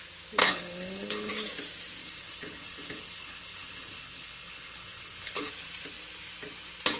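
A metal spoon stirring and scraping jackfruit and sugar in a stainless steel pan on the stove, clinking against the pan a few times, over a steady sizzle as the fruit heats and gives off its juice.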